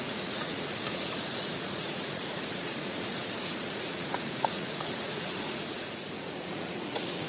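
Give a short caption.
Sliced onions and chillies sizzling in a camping frying pan on a gas canister stove, over a steady hiss of rain and running river water. The bright sizzle drops away and comes back a few times.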